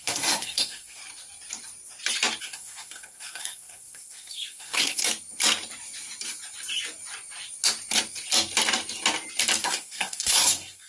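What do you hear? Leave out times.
Clicks, knocks and light rattles of a satellite receiver's metal case and circuit boards being handled and taken apart by hand.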